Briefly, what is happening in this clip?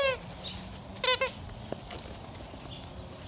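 Puppy yelping.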